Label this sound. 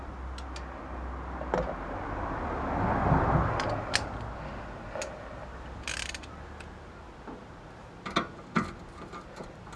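wrench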